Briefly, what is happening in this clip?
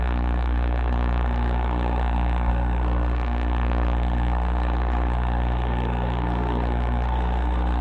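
Steady, loud drone of a small FPV aircraft's electric motors running under constant power, holding one pitch with many overtones.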